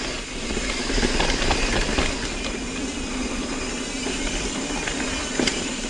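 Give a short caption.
Mountain bike ridden down a dirt singletrack trail. Wind rushes over the microphone and the tyres roll on dirt, while the bike rattles and knocks over rough ground throughout.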